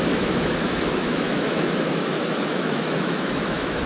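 Ocean surf washing onto the beach: a steady rushing hiss with no single wave standing out.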